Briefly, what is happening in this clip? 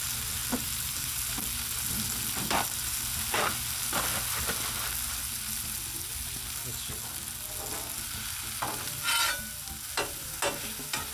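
Onions and mushrooms sizzling in melted butter on a hot steel flat-top griddle, a steady frying hiss.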